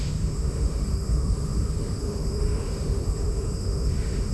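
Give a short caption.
Steady, high-pitched chorus of crickets and other insects, with a low rumble underneath.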